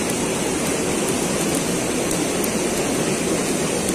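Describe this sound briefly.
Steady rush of flowing water, with a few sharp crackles from a burning wood campfire.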